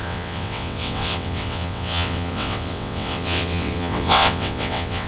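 Cardstock panels rustling and rubbing softly as they are handled and pressed together edge to edge, with one louder brief scrape about four seconds in.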